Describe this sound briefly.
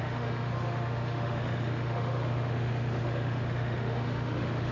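A parked fire engine's engine running steadily.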